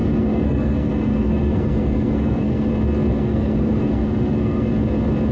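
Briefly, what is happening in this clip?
Airliner's turbofan jet engines at climb power after takeoff, heard inside the cabin: a steady low rumble with a constant hum and several fainter steady higher tones.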